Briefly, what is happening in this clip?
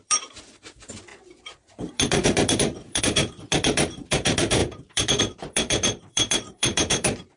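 Hand hammer repeatedly striking a steel chisel, cutting a groove into a brick wall for electrical wiring pipe.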